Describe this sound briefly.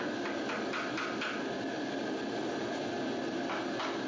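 Steady drone of a shop heater.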